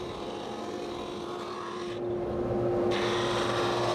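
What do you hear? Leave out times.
A conveyor-fed drum sander runs with a steady hum.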